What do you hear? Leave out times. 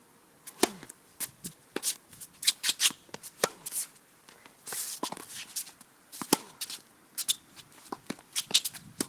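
Tennis rally on a hard court: sharp racket-on-ball hits and ball bounces at irregular intervals, with shoe scuffs and footsteps between them.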